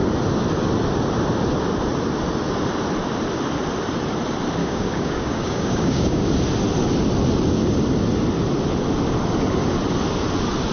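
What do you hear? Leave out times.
Shallow ocean surf washing up the beach with wind on the microphone: a steady, loud low rush.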